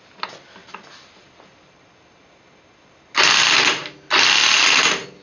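Electric impact wrench hammering in three short bursts, starting about three and a half seconds in, undoing the clutch centre nut on a Triumph Daytona 675 engine.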